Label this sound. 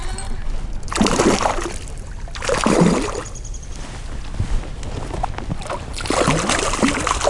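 fish splashing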